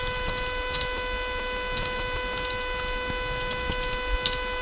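A steady electrical hum with a faint whine of several even tones, and a few faint keyboard clicks scattered through it as a password is typed twice at a terminal prompt.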